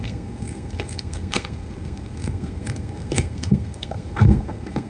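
Scissors snipping through a strip of duct tape: a run of faint, small clicks. Two dull thumps come near the end.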